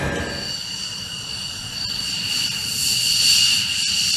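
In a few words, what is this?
jet engine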